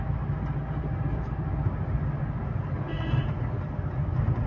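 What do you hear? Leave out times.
Steady low engine and road rumble heard inside the cabin of a moving vehicle.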